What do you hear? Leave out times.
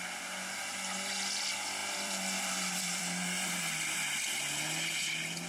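Car doing a smoky burnout and donuts: the engine held at high revs, its pitch swelling and sagging as the throttle changes, over a continuous screech of spinning tyres.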